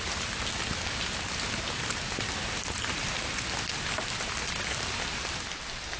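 Light rain falling: a steady hiss with scattered ticks of single drops hitting water and nearby surfaces. It eases slightly near the end.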